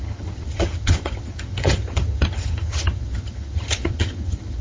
Sound effects > Other
Handling vinyl records
Flipping through vinyl records, turning the cover, removing record from sleeve, flipping vinyl disc in hand. Hojeando discos de vinilo, volteado la carátula, sacando el vinilo de la manga, volteando vinilo.
vinilo, disco, Handling, Longplay, Vinyl, LP, records